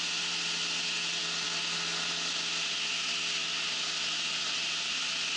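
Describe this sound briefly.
Ultralight trike's engine and propeller running steadily in cruise, a constant drone with a low hum, under a heavy rush of wind over the microphone.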